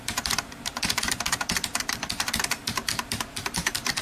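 Computer keyboard typing: a rapid, uneven run of key clicks, several strokes a second, with no pause.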